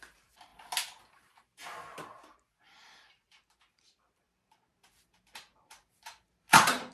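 A mostly quiet small room with a few faint short clicks. About six and a half seconds in comes a sudden loud sound, followed by voices.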